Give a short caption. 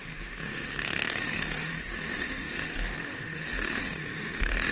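Honda CRF450R's single-cylinder four-stroke engine revving up and down over and over as the motocross bike is ridden hard on a dirt track, heard from a helmet camera with wind buffeting the microphone.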